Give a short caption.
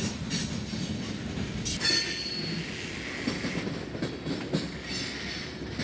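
Steel freight-car wheels rolling through a hump yard.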